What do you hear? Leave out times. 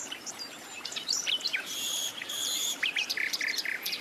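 Common nightingale singing.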